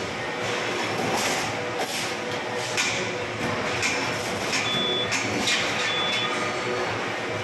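Steady machine-shop din at a press brake, with knocks and clanks from a large sheet-metal panel being handled and bent, and a couple of brief high-pitched tones.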